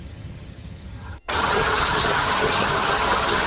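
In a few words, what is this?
water tap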